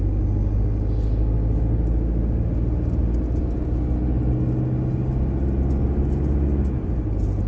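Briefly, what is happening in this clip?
Car engine and low road rumble heard from inside the cabin while driving at steady speed.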